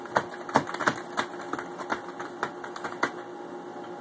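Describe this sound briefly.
A cat worrying at a corrugated cardboard scratcher with catnip on it, the cardboard crackling and clicking irregularly.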